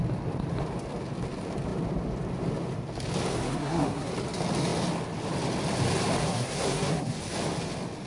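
Heavy rain mixed with nickel- to quarter-size hail pouring down on pavement and the car, over a steady low rumble. The downpour turns harsher about three seconds in.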